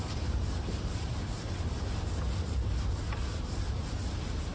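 Hand sanding a primed panel with a sanding pad: steady back-and-forth rubbing strokes. The primer is being scuffed to give the surface a little tooth for the next coat.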